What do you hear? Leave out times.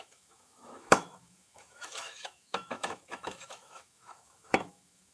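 Stainless steel crinkle cutter slicing through a small loaf of soap in a steel slicing guide: a series of short scraping strokes as the blade rubs along the metal guide, with two sharp knocks of metal on metal.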